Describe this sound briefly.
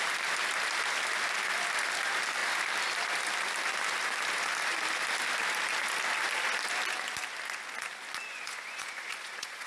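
Theatre audience applauding a ballet curtain call.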